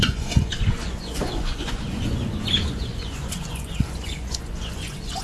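Birds of a mixed aviary calling, with short chirps scattered all through and a few brief knocks.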